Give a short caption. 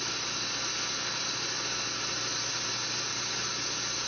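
Dental treatment equipment running during a laser root canal.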